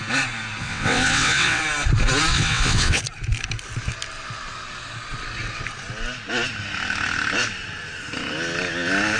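Dirt bike engine revving up and down, with a cluster of heavy knocks and thuds about two and a half seconds in.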